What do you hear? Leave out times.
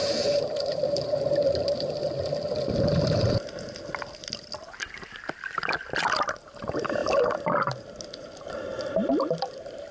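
Underwater sound recorded during a scuba ascent.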